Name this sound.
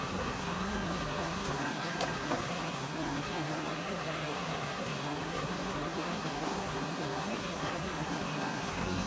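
backhoe loader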